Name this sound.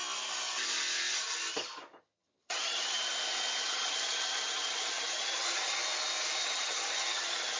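belt sander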